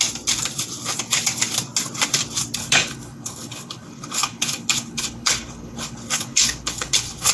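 A deck of tarot cards shuffled by hand to draw a clarifier card: an irregular run of quick card clicks and flicks.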